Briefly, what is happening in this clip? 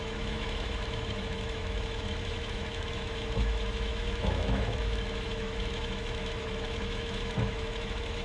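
Road noise and a steady hum from under a moving truck with a solid front axle.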